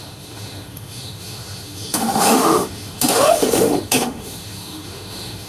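Slotted metal spatula scraping and clinking against an aluminium pot while stirring simmering jaggery syrup, in three short bouts about a second apart starting a little over one and a half seconds in.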